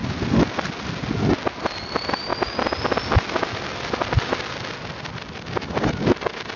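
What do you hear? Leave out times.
Aerial fireworks played backwards.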